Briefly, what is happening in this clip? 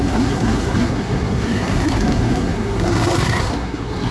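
A diesel train passing close by.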